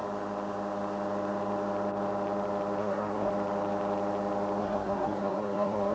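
Steady drone of the Tandem Airfoil wing-in-ground-effect craft's engine running at constant speed: one unchanging pitched hum with many overtones.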